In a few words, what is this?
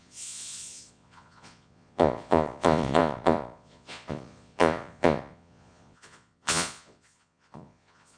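nail gun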